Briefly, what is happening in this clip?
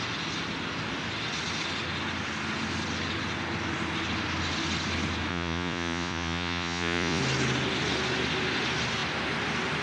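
Distant three-foot-gauge steam locomotive working with its train: a steady rumble of exhaust.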